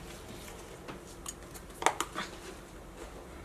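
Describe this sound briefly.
A few light clicks and taps from handling at a small saucepan as bay leaves are dropped into a seasoning mix, over a low steady hiss.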